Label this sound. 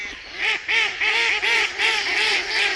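duck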